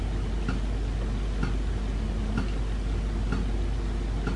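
Steady, even ticking, about one tick a second, over a low constant electrical hum.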